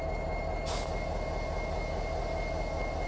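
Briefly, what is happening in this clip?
EMD SD70ACe diesel locomotive idling at a standstill, its 16-cylinder two-stroke EMD 710 engine giving a steady low rumble under a constant high-pitched whine.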